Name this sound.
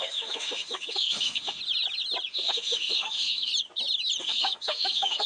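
chicks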